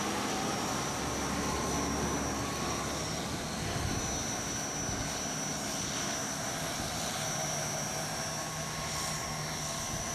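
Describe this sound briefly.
An RC tricopter's three motors and propellers whining steadily in flight, the pitch wavering a little as it manoeuvres. Wind rumbles on the microphone underneath.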